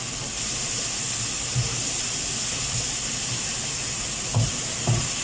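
Sliced champignon mushrooms and onion frying in rapeseed oil and butter in a frying pan: a steady sizzle, with two light knocks of the spatula on the pan near the end.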